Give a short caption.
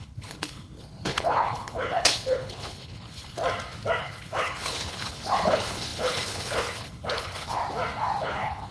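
A blade chopping at bamboo: irregular sharp knocks, at times several in quick succession.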